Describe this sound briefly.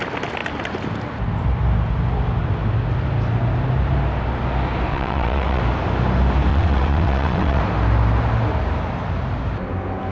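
Outdoor ambient noise from a walking field recording: a steady low rumble.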